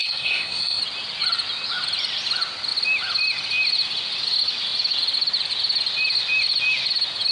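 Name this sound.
wild turkey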